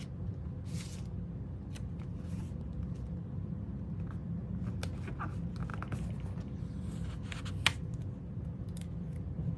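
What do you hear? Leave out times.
Stickers peeled off their backing sheets with metal tweezers and pressed onto paper planner pages: short scratchy peels and paper rustles.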